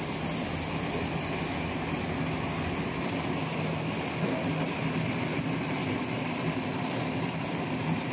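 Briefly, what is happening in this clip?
Automatic napkin and toothpick packaging machine running: a steady, dense mechanical clatter and whir of its belts, rollers and feed mechanisms.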